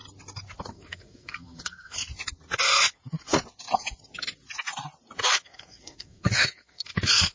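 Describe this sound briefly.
Metal trailer door lock being fitted: scattered clicks, knocks and scrapes of the lock parts against the door.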